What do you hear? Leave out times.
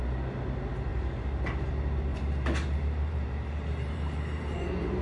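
A diesel engine rumbling low and steady with a slow pulsing beat, heard muffled through window glass.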